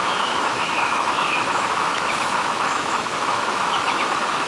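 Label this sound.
ambience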